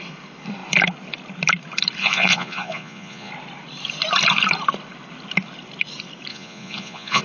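Water splashing and sloshing in short, irregular bursts, about five distinct splashes, with quieter water noise between them.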